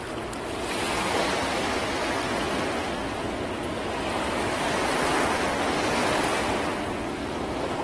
Kanding, Tamsui Dist., New Taipei City, Taiwan - at the seaside
at the seaside, Sound waves, Aircraft flying through
Zoom H2n MS+XY + H6 XY